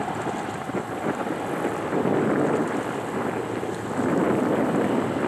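Distant freight train rolling across a steel truss bridge: a steady rumble of wheels on rails that swells and eases, growing louder about two seconds in and again near the end.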